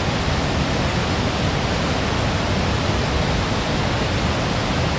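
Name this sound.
stream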